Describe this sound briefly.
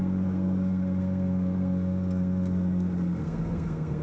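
Car engine running steadily, a loud low drone heard from inside the cabin.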